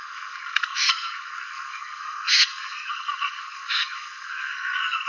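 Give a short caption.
Many birds calling together in a dense chatter, with sharper single calls standing out now and then.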